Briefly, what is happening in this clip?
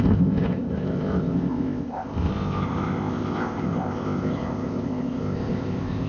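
1992 Toyota Corolla's four-cylinder engine under hard throttle on the run-up to a jump.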